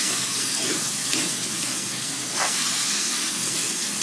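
Chicken and button mushrooms sizzling in a wok over a gas flame: a steady frying hiss, with a few brief scrapes as a metal spatula stirs them.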